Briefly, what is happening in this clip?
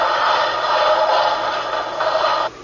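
Audio played through a baby monitor's small speaker: a thin, hiss-like noise that swells and fades irregularly and cuts out briefly a few times.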